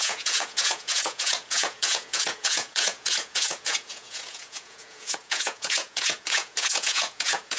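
A deck of cards being shuffled by hand: a quick run of crisp card flicks, about five a second, that thins out about four and a half seconds in and then starts up again.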